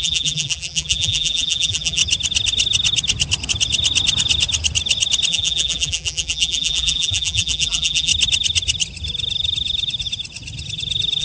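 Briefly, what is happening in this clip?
Night chorus of calling insects.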